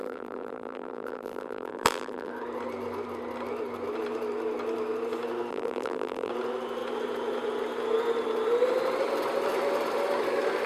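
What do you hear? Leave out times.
Electric stand mixer's motor running steadily with a low hum and a wavering whine as its flat beater creams a cream cheese and powdered-sugar frosting, started on slow speed.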